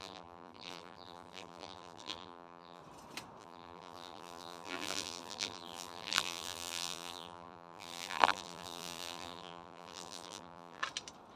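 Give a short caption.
Leafy weeds rustling and crackling as they are pulled up and handled by gloved hands, with scattered short snaps of stems.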